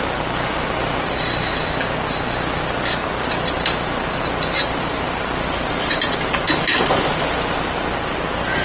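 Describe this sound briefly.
Mostly near silence, broken by light handling noises from an AR-15 upper receiver and its cleaning rod.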